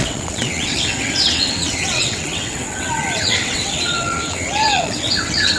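Small birds chirping and whistling: many short, high chirps overlapping with a few slurred whistles, over steady low background noise.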